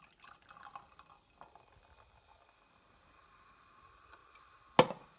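IRN BRU Energy, a carbonated soft drink, poured from a can into a glass: uneven splashing and glugging at first, then a steady, faint stream filling the glass. A sharp knock near the end as the can is set down on the table.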